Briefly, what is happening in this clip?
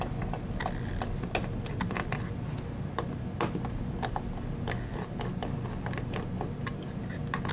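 Irregular small clicks and taps of small tools and parts being handled on an opened MacBook Pro during disassembly, with a few sharper clicks standing out.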